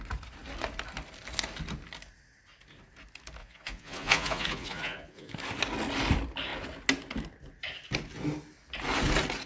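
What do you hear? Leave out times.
Bicycle tyres being handled in a cardboard box: packing paper rustling and crinkling, with rubber and cardboard scraping and many irregular knocks and clicks.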